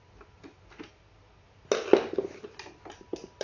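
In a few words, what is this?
battery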